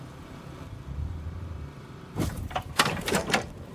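Dodge Neon plow car being towed backward off its homebuilt steel plow blade: a brief low drone about a second in, then a cluster of knocks and scrapes near the middle and a longer run of clunks about three seconds in as the car comes free of the blade.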